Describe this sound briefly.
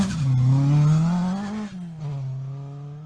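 Ford Escort rally cars passing at speed, two passes one after the other. The engine is revved hard, its note falling and rising repeatedly with gear changes and throttle, and it fades after each pass.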